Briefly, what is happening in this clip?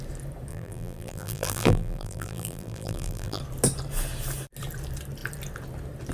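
Close-miked eating sounds: wet chewing and mouth sounds, with fried rice squelching as it is mixed into gravy by hand and a fork clicking on a plate now and then. A low hum runs underneath, and the sound drops out briefly several times.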